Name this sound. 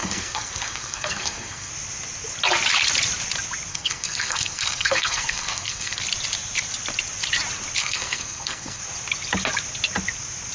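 paddle splashing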